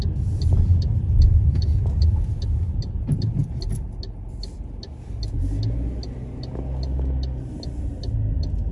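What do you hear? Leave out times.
Steady low rumble of road and engine noise inside a moving car, with light ticks over it through much of the time.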